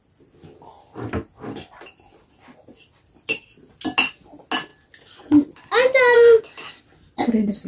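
Metal spoon and fork scraping and clinking against a plate as food is scooped up, with a few sharp clinks about halfway through. A short vocal sound comes about six seconds in, and a few words near the end.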